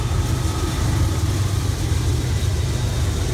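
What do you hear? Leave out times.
BNSF intermodal freight train passing: a heavy low rumble throughout.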